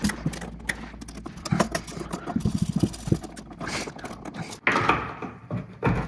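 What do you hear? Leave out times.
Irregular small metallic clicks and rattles as hand tools work the wires and terminal screws of a three-way toggle switch, with a screwdriver turning a terminal screw.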